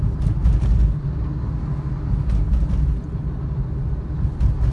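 Steady low rumble of a car driving, heard from inside the cabin: engine and tyre noise.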